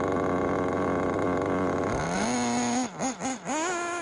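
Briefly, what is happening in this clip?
Kyosho MP9 TKI4 nitro buggy's small glow engine idling steadily.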